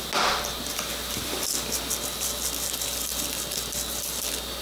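One sharp knock a third of a second in, the loudest thing here, then a scatter of faint light ticks through the middle as a Tajín chili-lime seasoning bottle is shaken over a plastic container of shrimp.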